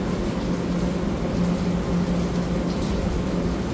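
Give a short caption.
EMU900 electric multiple unit standing at the platform with its doors open, its onboard equipment giving a steady hum and rushing noise.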